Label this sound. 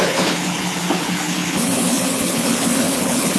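spray gun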